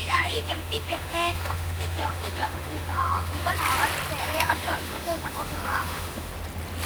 漁福漁港, Hsiao Liouciou Island - Small beach
Small beach, Sound of the waves
Zoom H2n MS +XY
Liuqiu Township, Pingtung County, Taiwan, 1 November 2014, ~16:00